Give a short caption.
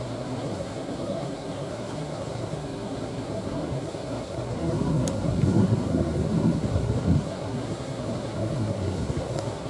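Steady low hum of a distant engine with a few held tones.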